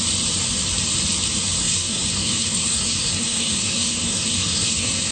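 Sliced beef frying in hot oil in a non-stick pan: a steady sizzle, a little louder near the end.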